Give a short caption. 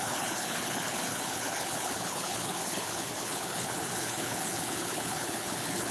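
Tractor-mounted sugarcane harvester working through standing cane.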